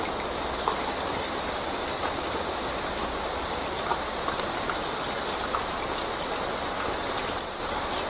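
Steady rain falling on dense foliage: an even hiss with a few faint ticks.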